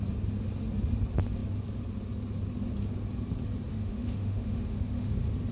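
Steady low mechanical hum of kitchen equipment at a vertical döner grill, with a few faint ticks.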